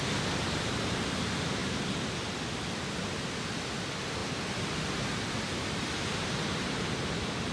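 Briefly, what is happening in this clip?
Lake Superior waves breaking and washing up on a sandy beach.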